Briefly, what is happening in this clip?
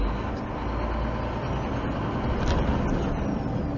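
HGV cab noise while driving slowly: the lorry's engine runs steadily over road rumble.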